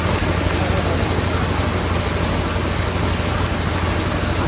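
An engine runs steadily with a low hum while a stream of liquid rubber latex gushes from a pipe and splashes into a steel mesh strainer.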